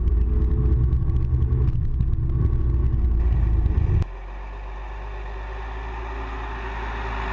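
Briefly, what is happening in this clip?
Ford TW-25's six-cylinder turbo diesel engine pulling under load while ploughing, heard inside the cab as a steady deep drone with light rattles.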